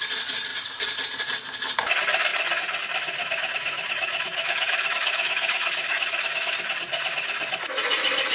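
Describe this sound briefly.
A hand file rasping back and forth across the chestnut-wood handle of a cleaver clamped in a vise, in fast even strokes.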